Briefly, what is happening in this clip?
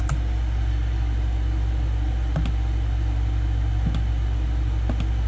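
Light clicks at a laptop as the test-signal level is stepped up.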